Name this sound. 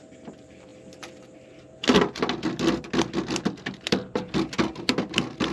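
knocking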